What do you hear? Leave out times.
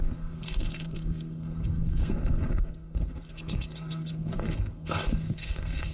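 Irregular rustling and knocks of someone moving and handling gear in the field over a steady low hum.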